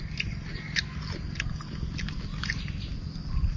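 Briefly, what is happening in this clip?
A person eating raw ambarella fruit with chili sauce: quiet chewing and mouth clicks, with scattered sharp clicks.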